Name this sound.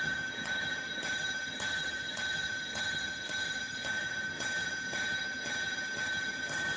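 anvil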